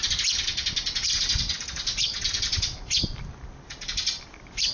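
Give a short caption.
Eurasian tree sparrows chirping.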